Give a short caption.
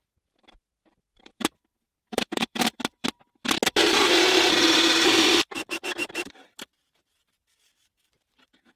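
Marking out a steel plate: a felt-tip marker scratching on the metal, and a hammer striking a centre punch several times in quick succession.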